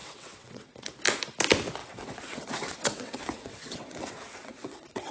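Cardboard shipping box being opened by hand: flaps scraping and rustling, with irregular sharp knocks and crackles of the cardboard, the loudest a little after one and a half seconds in.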